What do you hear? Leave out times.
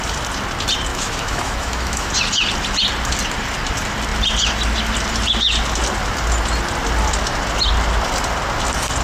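Small birds chirping, with short high chirps in quick clusters throughout, over a faint low rumble.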